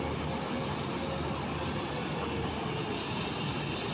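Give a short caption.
Steady airport apron noise: the even rumble and hiss of jet airliners and ground traffic.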